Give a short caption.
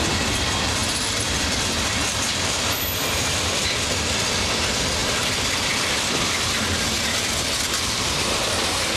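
Freight cars of a long mixed freight train rolling past: a steady rumble and clatter of steel wheels on the rails, as boxcars give way to tank cars.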